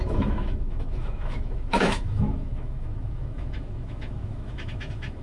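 Tram's low, steady rumble, slowly fading, with one sharp clunk about two seconds in and a few faint clicks near the end.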